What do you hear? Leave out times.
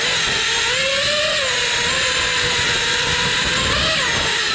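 iFlight Nazgul5 V2 5-inch FPV quadcopter on a 4S battery, its brushless motors and propellers whining in flight. The pitch keeps rising and falling with the throttle. Heard from the drone's onboard camera, with wind rushing past the microphone.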